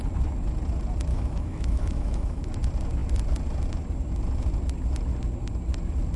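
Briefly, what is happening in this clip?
Airliner cabin noise heard at a window seat, with the flaps extended low over the ground: a steady, deep rumble of engines and airflow. Scattered light clicks and rattles sound over it.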